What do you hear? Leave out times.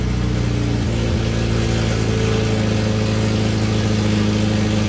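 1986 Mazda B2000's four-cylinder engine running steadily through a header and straight pipe with no muffler, loud and somewhat tractor-like.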